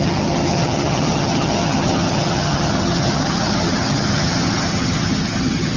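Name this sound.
ocean surf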